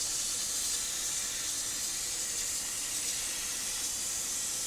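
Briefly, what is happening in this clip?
CNC plasma cutter's torch hissing steadily as the arc cuts 22-gauge sheet steel.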